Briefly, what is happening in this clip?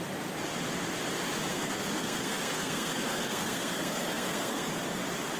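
Ocean surf breaking and washing onto the beach: a steady rushing hiss that swells and eases.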